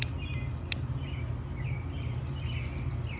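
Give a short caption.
Backyard ambience: a steady low hum under birds chirping.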